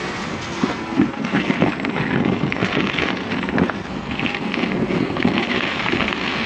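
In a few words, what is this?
gravel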